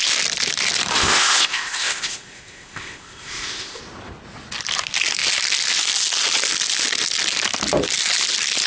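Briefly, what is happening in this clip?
Foil wrappers of 2020 Bowman baseball card packs being torn open and crinkled, pack after pack, almost without a break.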